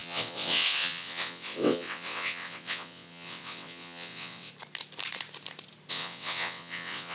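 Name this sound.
packet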